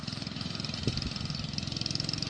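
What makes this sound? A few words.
garden tractor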